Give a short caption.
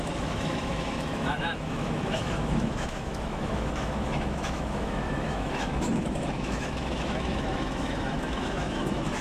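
Intercity bus cruising at highway speed, heard from inside the cabin: a steady low engine drone mixed with continuous road and tyre noise.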